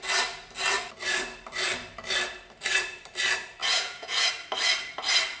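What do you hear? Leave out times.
Beech axe handle being smoothed by hand.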